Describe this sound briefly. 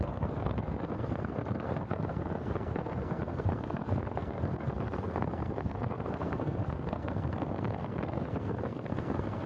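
Wind rushing over the microphone of a moving motorcycle, with the engine and road noise beneath it, steady and even.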